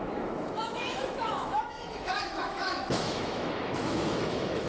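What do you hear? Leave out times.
Kalashnikov rifle shots echoing through the museum's halls.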